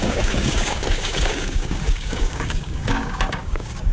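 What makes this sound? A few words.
pouring water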